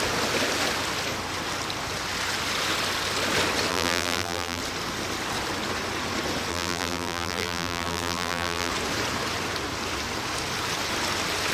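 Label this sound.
wind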